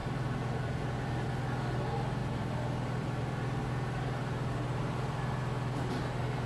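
Steady low hum under an even hiss, unchanging throughout.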